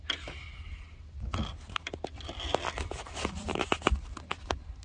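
Irregular clicks, knocks and crinkling scrapes of things being handled and moved, thickest from about one and a half seconds in, over a steady low rumble.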